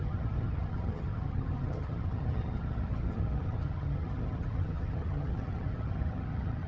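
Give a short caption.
Steady low hum inside the passenger car of a Thunderbird limited express electric train standing at the platform, with its air conditioning and onboard equipment running.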